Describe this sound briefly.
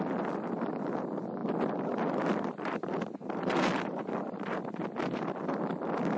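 Wind buffeting the microphone in long, loud gusts.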